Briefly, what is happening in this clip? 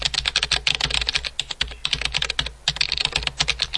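Typing on a keyboard.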